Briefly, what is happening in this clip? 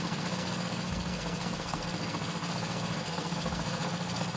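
1972 VW Super Beetle's air-cooled flat-four engine running steadily, freshly started after sitting a long time on old gas dosed with fuel treatment.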